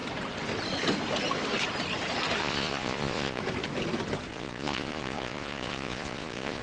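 Choppy saltwater lapping and sloshing against the kayak hull and the bridge pilings, steady throughout, with a few faint knocks.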